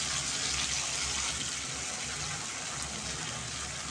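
Potatoes in a fried-down spice paste sizzling steadily in oil in a non-stick kadai, with the hiss easing slightly, as poppy-seed paste goes in.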